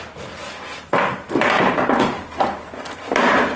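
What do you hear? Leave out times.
A 3-inch PVC elbow being pushed and worked into a hole in the side of a plastic 5-gallon bucket: hard plastic scraping and rubbing on plastic in three short bursts, each starting with a sharp knock.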